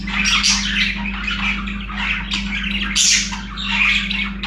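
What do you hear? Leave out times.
Budgerigar chattering and warbling without a break.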